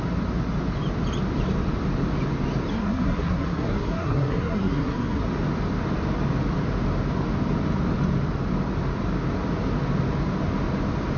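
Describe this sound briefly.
Steady road and traffic noise from a car driving.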